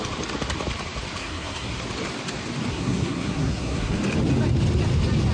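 A 5-inch gauge Polly "Trojan" miniature steam locomotive and its mixed train rolling past on the track: a noisy rumble of wheels that gets louder about four and a half seconds in.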